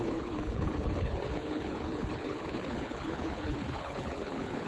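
Heavy monsoon rain falling steadily: a dense, even hiss with a low rumble underneath.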